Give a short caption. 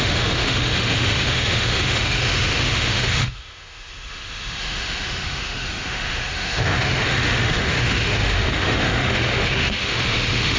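Loud, steady wind rush and propeller-engine noise at the open door of a skydiving jump plane in flight.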